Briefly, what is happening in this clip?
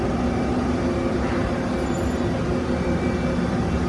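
Steady mechanical hum of a powered-up Okuma Multus U3000 CNC mill/turn center and its auxiliary units, with several constant tones held unchanged throughout.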